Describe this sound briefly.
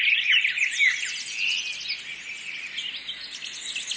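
A flock of small birds chirping rapidly and continuously, many short falling chirps overlapping.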